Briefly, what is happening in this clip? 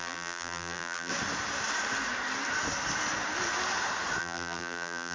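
Inline skate wheels of many skaters rolling over asphalt: a steady rolling hiss and rumble.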